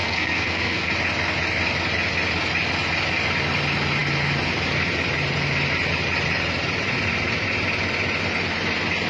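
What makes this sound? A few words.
diesel engine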